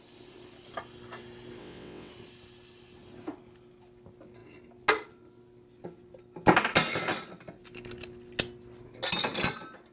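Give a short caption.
Stainless steel exhaust tubing and metal clamps handled on a steel workbench: a few clicks.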